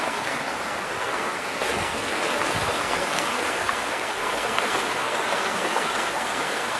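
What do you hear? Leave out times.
Fast, swollen river rushing steadily over shallow rapids.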